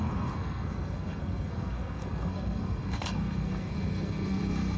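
A low, steady mechanical rumble, with a faint steady hum coming in about halfway through and a light click about three seconds in.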